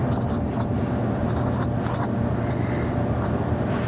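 Felt-tip marker writing on paper in a series of short, scratchy strokes, over a steady low hum.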